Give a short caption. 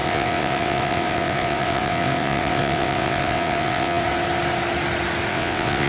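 Cast stretch film extrusion line running: a steady machine hum and hiss with a couple of held tones.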